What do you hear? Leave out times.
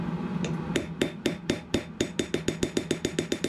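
Hand hammer striking a hot piece of reinforcement bar on the anvil, cutting it over the hardy.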